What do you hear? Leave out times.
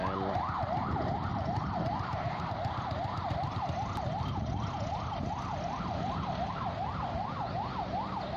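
Vehicle siren sounding a fast yelp.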